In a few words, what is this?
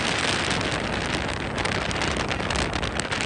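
wind noise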